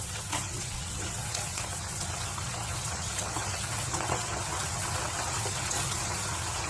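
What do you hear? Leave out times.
Garlic, dried red chillies and curry leaves frying in hot oil in a steel pan: a steady sizzle with small crackles and pops, stirred now and then with a spoon.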